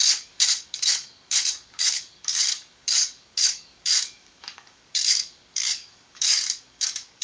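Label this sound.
ratchet wrench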